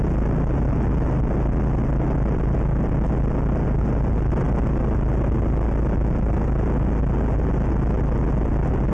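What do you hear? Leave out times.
Loud, steady drone of a single-engine light aircraft's piston engine and propeller heard from inside the cabin, mixed with wind rush.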